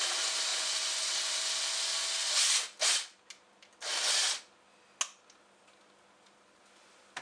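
Cordless drill spinning the shaft of a stainless-steel hand coffee grinder, grinding coffee beans with a steady whirring grind that stops about two and a half seconds in. Two short bursts of the drill follow, then a few light clicks.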